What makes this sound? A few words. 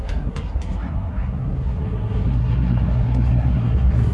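engine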